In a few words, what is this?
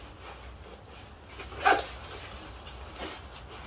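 jacket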